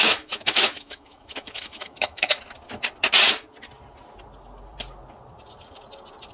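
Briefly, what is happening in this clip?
Ratchet working bolts on a V6's intake manifold: short, irregular bursts of clicking and tool clatter.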